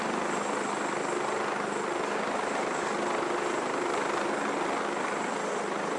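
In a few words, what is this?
helicopter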